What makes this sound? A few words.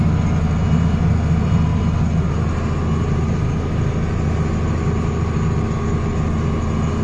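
tractor engine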